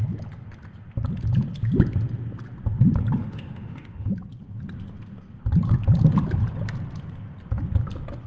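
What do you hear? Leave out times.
Underwater sound picked up by a GoPro in its waterproof housing hanging on a fishing line.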